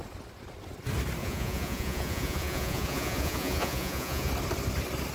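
Loud, steady rumble of motor vehicle noise on a road, starting abruptly about half a second in.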